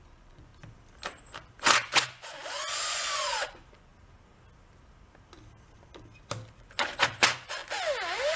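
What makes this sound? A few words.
cordless drill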